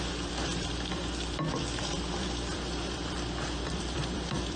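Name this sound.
frying eggs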